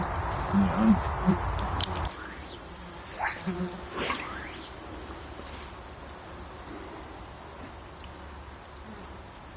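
Insects shrilling in tall grass: a steady high-pitched buzz that starts about one and a half seconds in, stops abruptly about five and a half seconds in and comes back near the end.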